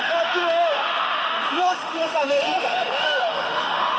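Several voices calling and shouting over one another in a sports hall during a handball game, one of them yelling "Vem! Você volta!" to the players.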